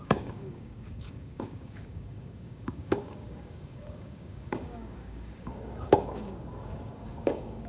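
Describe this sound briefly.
Tennis ball struck back and forth by rackets in a baseline rally.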